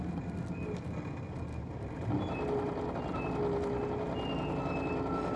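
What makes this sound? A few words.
bus engine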